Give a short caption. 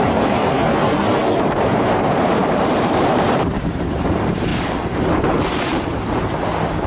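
Wind buffeting the microphone and the rush of choppy sea water around a small boat.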